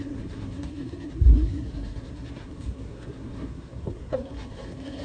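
Felt-tip marker tip rubbing across paper as lines are drawn, faint scratchy strokes with a brief hiss near the end. A low thump about one and a half seconds in, the hand or pen knocking the table, is the loudest sound, with a couple of small clicks later and a faint steady hum underneath.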